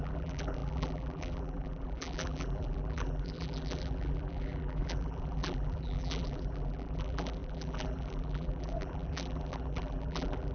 Nancy, France - After the rain